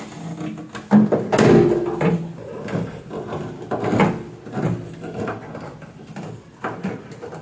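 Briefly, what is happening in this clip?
Handling noise from a microwave oven being reassembled: the control panel and its circuit board are fitted back into the sheet-metal chassis, giving scattered clicks, knocks and scraping, with a few sharper knocks.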